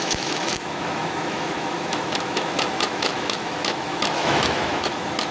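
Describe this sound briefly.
Aluminum stick electrode arc welding.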